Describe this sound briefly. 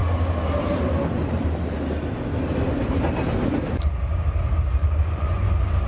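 Diesel freight locomotive horn sounding a long, a short and a long blast.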